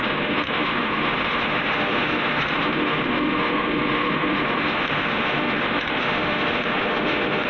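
Truck-mounted hydraulic snowblower at work throwing snow, driven by a Ford 2.3-litre inline-four engine: a steady, loud engine and blower din with a few steady engine tones through it, loud enough to overload the recording.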